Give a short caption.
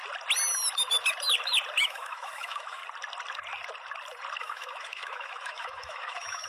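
Orange-headed thrush (anis merah) calling in about five bursts of fast, twittering chatter, the 'ngeriwik' call, over the steady rush of running water.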